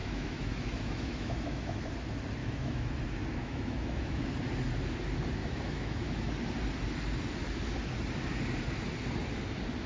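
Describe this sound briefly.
Steady city traffic noise from cars on a wet street beside a stopped light-rail tram, with a constant low hum underneath.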